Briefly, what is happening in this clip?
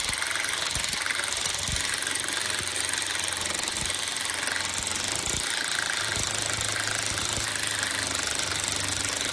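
Power drill turning the screw of a piston pin puller to press the wrist pin out of a Lycoming O-360 piston.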